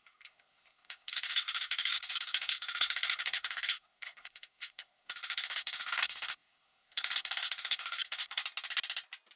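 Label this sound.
wood scraping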